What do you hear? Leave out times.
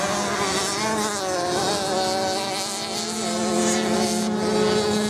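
Off-road motorcycle engines on a beach sand-racing course, the engine note rising and falling as the riders work the throttle, with a steadier engine drone underneath.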